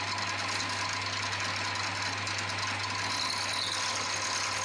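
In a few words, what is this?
milling machine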